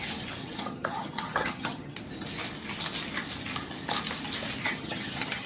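A metal utensil beating eggs and sugar by hand in a stainless steel bowl: a quick run of clinks and scrapes against the side of the bowl.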